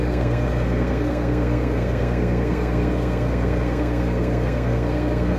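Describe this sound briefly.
Top-loading washing machine with a central agitator spinning its drum at speed in the spin cycle: a steady motor and drum hum that does not change.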